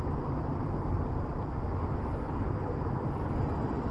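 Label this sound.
distant traffic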